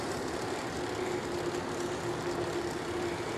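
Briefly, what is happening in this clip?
Steady rush of wind and tyre noise from riding an electric mountain bike along a trail.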